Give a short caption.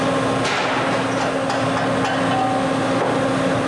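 Catalytic converter guillotine shear running with a steady machine hum.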